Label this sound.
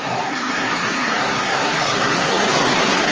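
ambient noise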